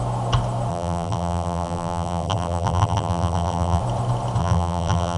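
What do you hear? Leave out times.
Scattered clicks of computer keys, a few isolated and some in quick little runs, over a steady low electrical hum.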